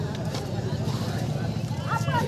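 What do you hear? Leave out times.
A large wooden-handled knife chopping fish on a wooden block, giving a few sharp knocks, over a steady low rumble and background voices.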